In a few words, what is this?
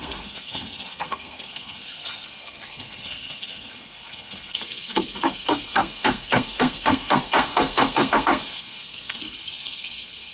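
hammer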